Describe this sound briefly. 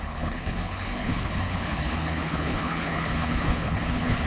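Class 166 diesel multiple unit's engines running and building up, with a high whine rising in pitch.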